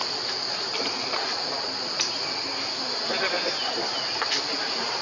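Steady high-pitched drone of insects, with a couple of faint sharp clicks.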